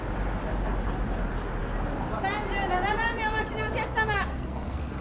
Tokyo, Sotokanda - toast place
customers waiting for their orders in front of the place. every once in a while a waitress walks out of the place and shouts out the order number. sounds of the grills in the background coming from inside of the fast food joint. one of the main streets. motorcycle roar inevitable.